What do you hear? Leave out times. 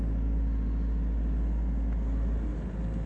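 Diesel engine of a New Holland Kobelco E50.2 excavator running steadily under working load, with a few sharp knocks scattered through.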